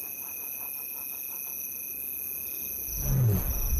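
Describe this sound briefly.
A lioness calling for her cubs.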